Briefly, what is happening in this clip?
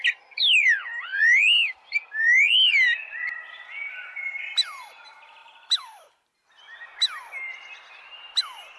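Birds singing and calling: quick chirps and whistled trills.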